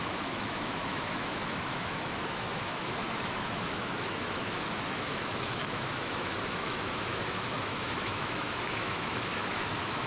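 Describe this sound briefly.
Mountain stream rushing and splashing over boulders in a steady, unbroken rush of water.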